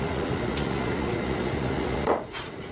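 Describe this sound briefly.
A kitchen utensil stirring in a pot of gravy on the stove.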